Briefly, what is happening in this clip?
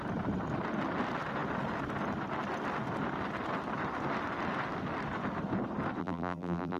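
Steady wind noise buffeting the microphone, an even rushing sound with a low rumble underneath and no clear events.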